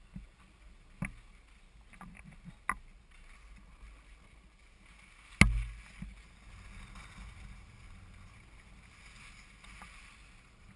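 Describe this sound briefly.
Skis sliding and carving on packed snow: a steady hiss of ski edges on the groomed run, broken by irregular knocks and clatter.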